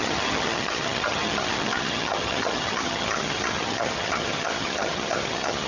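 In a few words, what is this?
hammer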